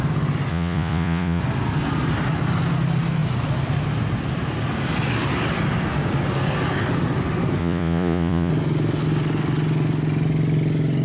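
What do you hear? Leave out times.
An engine running steadily nearby: a constant low drone with a hiss over it, unchanging throughout.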